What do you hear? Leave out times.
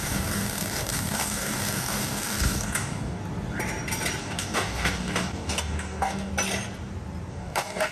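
Arc welding on a metal motorcycle silencer pipe.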